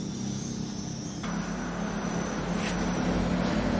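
A vehicle engine running steadily at idle. A steady hiss joins about one and a half seconds in.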